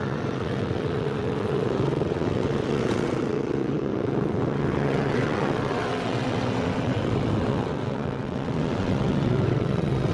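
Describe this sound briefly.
A line of motorcycles, mostly large cruiser and touring bikes, riding past close by one after another. Their engines run loud and steady, with engine pitch rising and falling as each bike goes by.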